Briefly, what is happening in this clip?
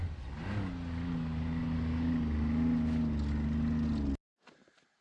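Snowmobile engine approaching, its pitch rising and falling with the throttle and growing steadily louder as it nears.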